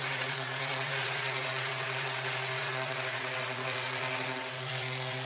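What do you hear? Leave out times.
DeWalt random orbit sander running steadily with a 220-grit disc, sanding rust, mud and old black paint off a steel axe head: a steady motor hum under a gritty hiss.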